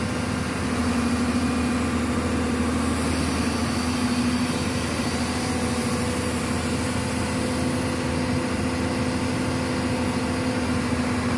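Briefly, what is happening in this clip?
Hyundai hydraulic excavator's diesel engine running steadily, a constant low drone with a steady humming tone.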